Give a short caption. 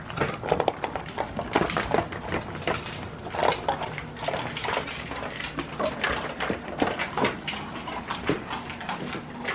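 Several dogs eating from steel and plastic slow-feeder bowls: a steady, irregular clatter of kibble rattling and bowls knocking, mixed with chewing and lapping.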